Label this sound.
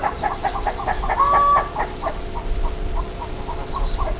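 bird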